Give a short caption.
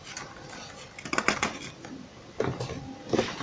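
Writing on paper.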